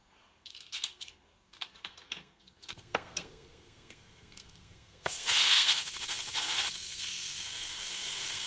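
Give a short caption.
Two long bursts of loud hissing with shorter hisses around them, between sharp clicks and knocks of tools on a bike.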